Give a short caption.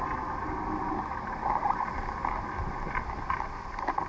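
Riding noise picked up by a bike-mounted camera on a wet street: steady tyre hiss on wet asphalt and wind on the microphone, with a few sharp knocks from jolts.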